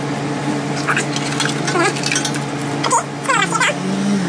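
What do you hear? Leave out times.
A steady electrical hum, with scattered clicks and knocks of the plastic electrolyte pack and the charger clamps being handled on a new motorcycle battery.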